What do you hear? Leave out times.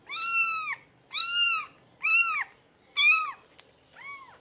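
A cat meowing over and over.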